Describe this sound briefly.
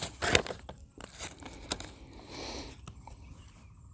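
A brown paper food wrapper being unfolded by hand, crinkling and rustling in short irregular crackles.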